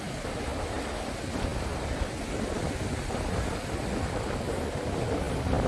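Steady rush of wind on the microphone mixed with the wash of ocean surf, with no distinct events.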